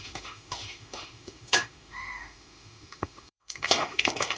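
Mustard seeds, chana dal and urad dal frying in hot oil in a kadai: faint scattered pops and crackles, with one sharper pop just under two seconds in. Near the end a spoon stirs them, scraping the pan.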